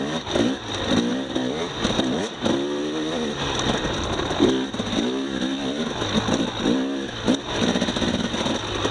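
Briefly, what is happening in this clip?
2018 Husqvarna TX300's two-stroke single-cylinder engine revving up and down under changing throttle while the dirt bike is ridden.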